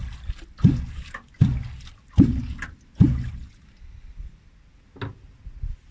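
Water slapping in a regular rhythm, a sharp splash about every 0.8 seconds, five in all, stopping about three and a half seconds in.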